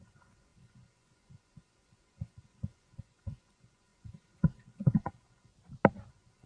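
Scattered muffled thumps and a few sharper knocks from a hand searching and grabbing through seaweed on rocks in shallow water; the sharpest knock comes near the end.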